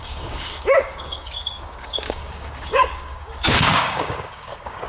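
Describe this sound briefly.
Hunting dogs barking and yelping in short calls.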